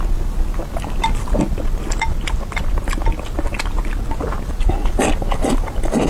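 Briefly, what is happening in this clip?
Close-miked eating: a person slurping noodles and chewing, with wooden chopsticks clicking against a glass bowl.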